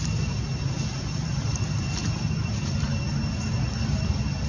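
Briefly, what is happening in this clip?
Steady low background rumble with a thin, steady high-pitched whine over it and a few faint ticks.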